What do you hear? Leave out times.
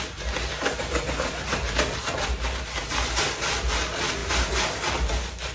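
Shaving brush scrubbing and swirling shaving soap into a lather on the face: a continuous bristly rubbing made of many quick strokes.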